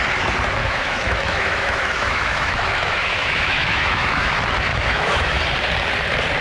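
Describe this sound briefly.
Steady running noise of an HO-scale model train rolling along its track, heard from a camera riding aboard: an even, unbroken rushing sound.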